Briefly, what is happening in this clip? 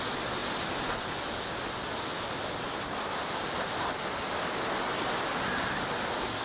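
Steady rush of airflow over a camera mounted on a radio-controlled glider in flight.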